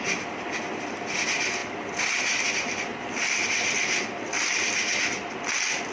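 Crisp fried banana chips tossed and shaken in a steel bowl: a string of short, dry rustling scrapes, roughly one a second.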